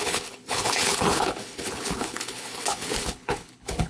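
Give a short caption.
Bubble wrap and plastic film crinkling and rustling as a wrapped resin planter is unwrapped by hand.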